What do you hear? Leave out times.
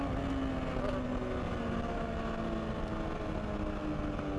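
Motorcycle engine running on the move, its pitch rising and falling with speed.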